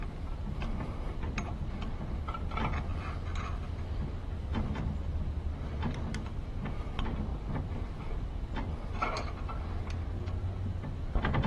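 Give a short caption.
Light, irregular metal clicks and scrapes of a steel packing tool pushing greased rope packing into the packing bore of a high-pressure hot tapping machine.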